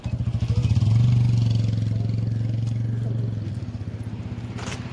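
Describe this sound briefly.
Road traffic passing close by.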